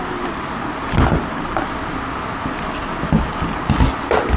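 Handling knocks and clicks from a small plastic portable air compressor and its hose fittings being turned over and set down, not running. There is a handful of sharp taps, the loudest about a second in.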